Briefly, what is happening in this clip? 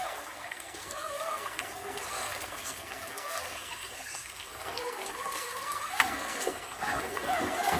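A shallow creek trickling and gurgling over rocks, with a few short splashes as a 1/10-scale RC crawler's tyres wade through the water.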